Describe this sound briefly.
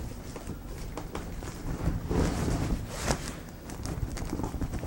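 Fabric of a strip softbox and its honeycomb grid rustling and scuffing as the grid's Velcro edge is pressed into place, with irregular light knocks from handling the box.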